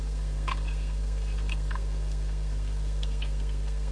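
A few faint, scattered light clicks of small parts being handled during reassembly of a cassette Walkman, over a steady low hum.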